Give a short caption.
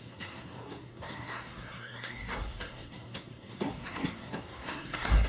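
Kitchen handling noises: dishes and utensils clattering and being moved about.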